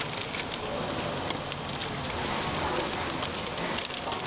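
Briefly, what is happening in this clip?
Thin plastic bags crinkling and rustling in handling, a run of quick sharp crackles over a steady background noise.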